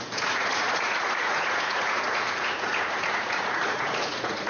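An audience clapping. The applause breaks out suddenly about half a second in, holds steady, and eases slightly near the end.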